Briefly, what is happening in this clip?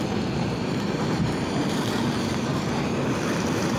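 A Chinese restaurant's gas wok burner and exhaust hood running with a steady rushing noise.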